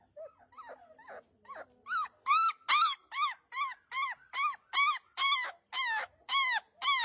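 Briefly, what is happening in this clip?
A puppy whining.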